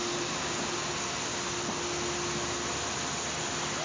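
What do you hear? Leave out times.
Delfin Zefiro 75 three-phase industrial vacuum cleaner running steadily while its floor nozzle sucks up dust. It makes a loud, even rush of air over a constant hum.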